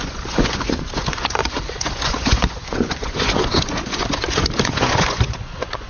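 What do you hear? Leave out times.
Rustling and clattering of bags and packages of discarded food being rummaged through and moved, with many irregular knocks.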